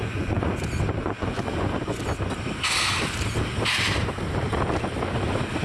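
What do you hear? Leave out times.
A 750 mm narrow-gauge steam locomotive coming on with a train, a steady low rumble of the engine and coaches.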